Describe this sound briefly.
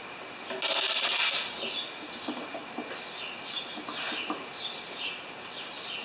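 Ratchet clicking in quick runs as the centre bolt of a flywheel puller is tightened on a Tecumseh lawnmower engine to pull its flywheel; the flywheel has not yet come off. Three main runs of clicks.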